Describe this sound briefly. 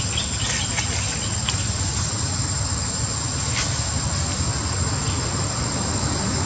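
Insects chirring in a steady high-pitched drone over a low background rumble.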